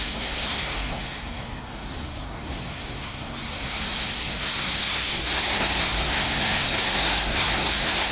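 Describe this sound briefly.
Steam hissing from a small Wren-class narrow-gauge steam locomotive as it moves off, steam blowing from the cylinder drain cocks.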